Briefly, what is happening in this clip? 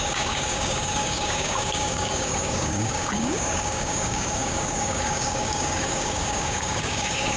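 Water splashing and dripping as a cast net is handled in a shallow creek, with scattered short splashes.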